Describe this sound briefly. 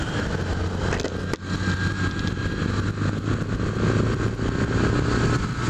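Honda CG 150 Fan's single-cylinder four-stroke engine running under way in city traffic.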